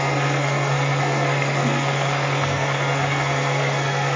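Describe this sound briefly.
Electric drywall sander running steadily, a constant motor hum that does not change.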